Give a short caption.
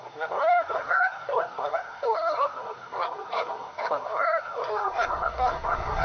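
A flock of geese honking, many short calls overlapping and growing louder.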